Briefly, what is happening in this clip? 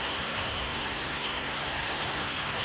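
Steady rain falling, an even hiss without thunder.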